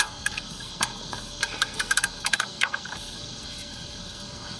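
Irregular run of sharp metallic clicks and clinks from a wrench working on the oil drain plug under a car, bunched in the first three seconds, over a steady low background rumble.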